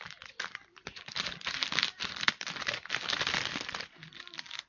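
Plastic bag of polystyrene balls crinkling as it is handled and cut open with scissors, with many small rustles and clicks, busiest from about half a second in until near the end.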